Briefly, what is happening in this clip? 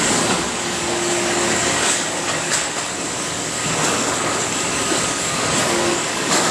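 Sawmill production line running: steady mechanical clatter of chain and roller conveyors carrying timber, with frequent knocks and a hum that comes and goes several times.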